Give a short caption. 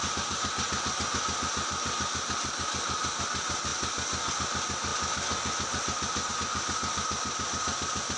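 Large vertical band saw running while a timber beam is fed lengthwise through the blade: a steady machine drone with a fast, even pulsing and a steady high tone over it.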